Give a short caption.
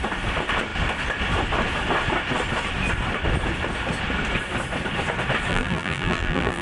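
A Pakistan Railways passenger coach running at speed, heard from its side: a steady rumble of steel wheels on the rails, with a constant clickety-clack from the rail joints and the coach rattling.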